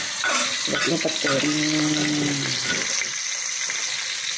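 Red chilli spice paste sizzling steadily in hot oil in a metal wok, with a few sharp clicks of a spatula against the pan in the first second and a half.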